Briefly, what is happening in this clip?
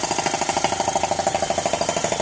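Microcosm M16 four-stroke gas model engine in a T16 scale model tractor, running at a steady, rapid beat as the tractor drives along.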